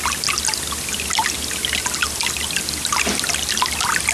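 Water trickling and splashing in a small garden water feature, a quiet stream of little bubbling plinks and drips.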